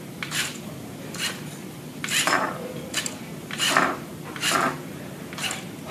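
Small LEGO robot's electric drive motors and gears whirring in short, rasping bursts, about eight at irregular intervals, as it makes small driving and turning moves.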